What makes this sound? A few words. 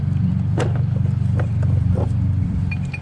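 pipe wrench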